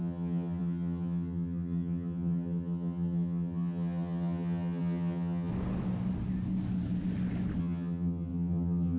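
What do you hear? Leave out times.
A steady, unchanging low engine drone, like a motor running, over wind on the microphone and the wash of surf.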